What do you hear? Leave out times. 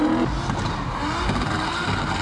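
Drift cars sliding past at close range, engines revving up and down as the throttle is worked, with tyres squealing and hissing under them.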